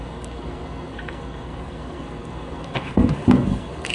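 Almond milk pouring faintly into a plastic measuring cup; a little after three seconds in, two knocks as the carton is set down on the counter, then the milk starts splashing from the cup into a bowl of pancake batter near the end.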